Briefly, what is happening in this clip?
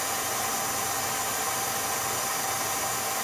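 Steady mechanical whir and hiss of an 8mm film projector running, with a few constant whining tones and no change in level.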